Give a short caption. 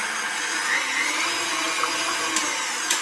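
KitchenAid tilt-head stand mixer running steadily as it beats the liquid dough ingredients in its steel bowl.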